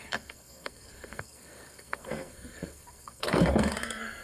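Light clicks and taps from handling a Poulan gas chainsaw that is cold and reluctant to start. About three and a half seconds in comes a louder rasping mechanical burst lasting about a second.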